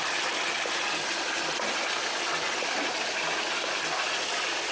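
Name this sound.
fountain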